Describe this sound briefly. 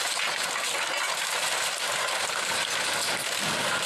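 Heavy machine's engine running under a dense clatter of cracking and crunching debris, typical of a wooden house being torn down.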